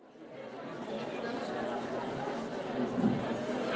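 Audience chatter: many people talking at once in a large hall, fading up from silence over the first second.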